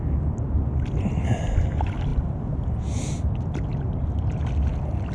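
Steady low rumble of wind and water around a kayak while a trout is being played, with a few faint ticks and a short hiss about two and a half seconds in.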